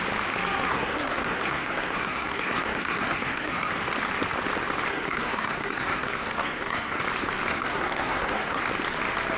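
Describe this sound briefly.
Concert-hall audience applauding steadily, with a few voices calling out here and there.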